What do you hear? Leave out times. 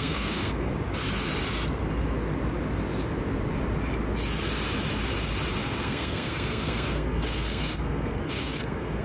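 Aerosol spray paint can spraying: loud hiss in long bursts broken by a dozen or so brief pauses as the nozzle is pressed and released.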